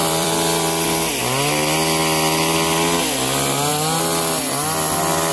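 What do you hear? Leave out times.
Two-stroke petrol chainsaw running at high revs while cutting through a log.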